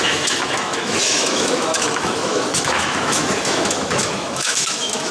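Table football in play: the ball struck by the player figures and the rods and handles clacking against the table, an irregular run of sharp knocks.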